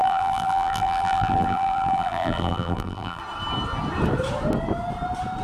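Emergency vehicle siren wailing: the tone rises and holds steady, falls away about two seconds in, then winds up again near the end.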